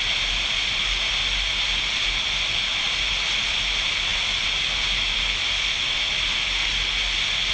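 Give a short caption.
Loud, steady wind rush and road noise on a GoPro mounted on the roof of a moving car.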